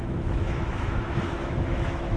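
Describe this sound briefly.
Wind buffeting the microphone.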